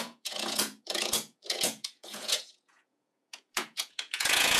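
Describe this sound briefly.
Small magnetic balls clicking and snapping together as blocks of them are pressed into place.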